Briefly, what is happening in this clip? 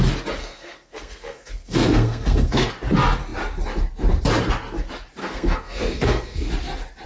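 A poodle panting and moving about, with irregular knocks and rustles.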